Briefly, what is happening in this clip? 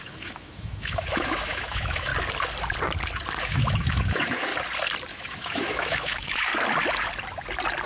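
Hands scooping and slapping wet mud in shallow water: quiet, irregular splashing, sloshing and trickling, with a few louder splashes spread through.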